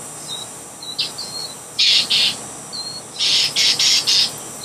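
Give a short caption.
Northern mockingbirds giving harsh, rasping scold calls at a perched great horned owl, singly and in quick runs of two to four: mobbing alarm calls at a predator. Short high chirps come between the calls, over a steady high hiss.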